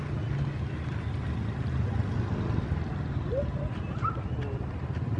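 Diesel locomotive's engine running with a steady low hum as it moves slowly toward the station.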